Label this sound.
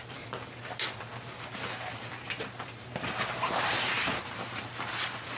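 jacket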